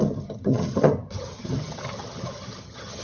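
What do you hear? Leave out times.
Plastic produce bags rustling, with knocks and clatters as bagged vegetables and a plastic tomato container are packed onto fridge shelves and into the crisper drawer.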